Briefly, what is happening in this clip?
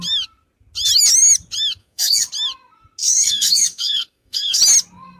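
Bird-lure recording of sogon (sunbird) calls.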